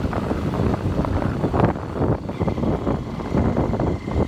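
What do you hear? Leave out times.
Vehicle driving on a road, with heavy wind buffeting on the microphone and road noise.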